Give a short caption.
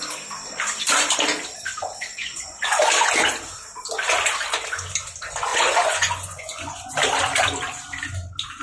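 Water sloshing and splashing irregularly as people move through floodwater in a cave passage.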